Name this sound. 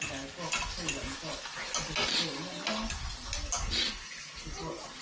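cutlery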